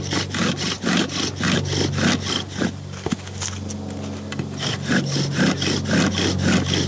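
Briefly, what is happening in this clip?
Bow drill in use: the bow saws back and forth in rapid, even strokes, the wooden spindle grinding in the fireboard under a self-lubricating fatwood bearing block.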